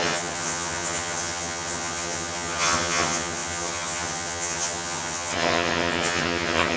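Steady rain falling on wet ground and puddles, with a brief louder burst of hiss about two and a half seconds in.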